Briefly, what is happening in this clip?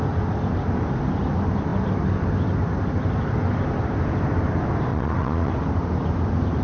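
Diesel locomotive engine running steadily as an Amtrak P42DC pulls slowly into the station.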